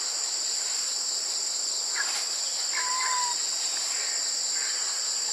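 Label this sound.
insects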